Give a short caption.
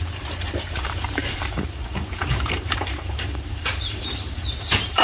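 Hand-preparation sounds while filling a banana-leaf parcel with food.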